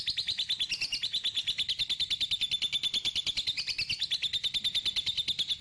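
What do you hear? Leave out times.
Lovebird "ngekek".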